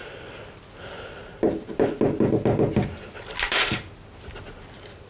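Coins knocking and rattling out of a washing machine drain pump housing onto a worktop: a quick run of knocks, then a sharp clink a little after halfway. The two 5p coins had lodged in the pump, enough to stop it working.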